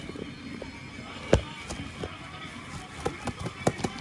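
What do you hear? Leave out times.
A rabbit nibbling and biting at the rim of a woven straw hut: an irregular string of sharp crunchy clicks.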